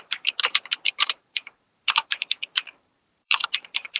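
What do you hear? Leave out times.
Typing on a computer keyboard: quick key clicks in three runs.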